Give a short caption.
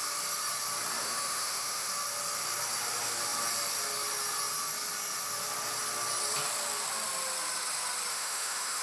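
Walkera V120D02S micro RC helicopter, fitted with an upgraded ESC, flying: a steady high whine of motor and rotor.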